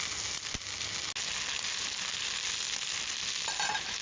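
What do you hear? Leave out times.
Food sizzling steadily in a pan, slowly growing louder, with a few sharp pops.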